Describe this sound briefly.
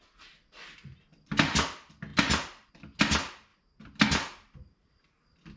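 Pneumatic brad nailer firing brads into the glued corner joints of a wooden beehive box.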